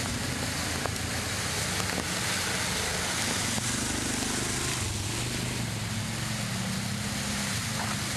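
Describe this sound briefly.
Quad bike engines running at low revs, their pitch wandering up and down as the machines crawl along, over a steady rushing hiss.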